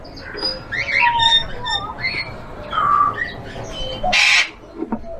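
Caged cockatiels chirping and whistling, many short calls overlapping, with one loud harsh burst about three-quarters of the way through. A couple of sharp knocks at the very start as a wooden nest box is handled.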